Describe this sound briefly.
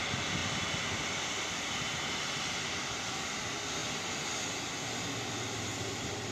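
Airbus A330-343's Rolls-Royce Trent 700 turbofan engines running as the airliner taxis on the runway: a steady jet rush with a faint high whine.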